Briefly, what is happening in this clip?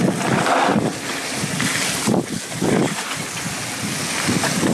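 Wind buffeting the microphone of a camera on a moving mountain bike, gusting up and down, with the rattle of the bike rolling over a rough dirt and gravel track.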